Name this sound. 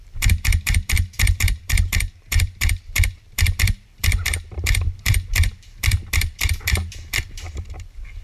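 airsoft gun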